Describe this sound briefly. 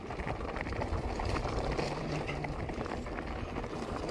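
Lapierre Zesty AM mountain bike rolling fast down rocky singletrack: tyres crunching over loose stones and the bike rattling with a steady stream of small knocks and clicks, over a constant low rumble of wind on the camera microphone.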